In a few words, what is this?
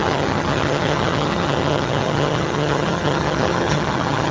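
fire truck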